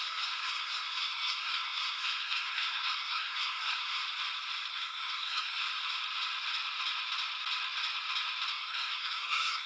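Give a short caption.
Hornby class 08 diesel shunter model's DCC sound decoder playing the shunter's diesel engine sound through the model's tiny speaker. The sound is steady, thin and clattery, with no bass.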